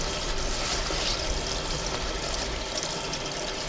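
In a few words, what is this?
kitchen tap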